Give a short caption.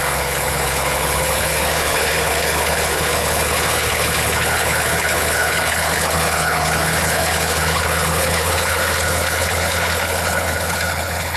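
Large Fendt tractor's diesel engine running steadily while it pulls a tillage implement through corn stubble.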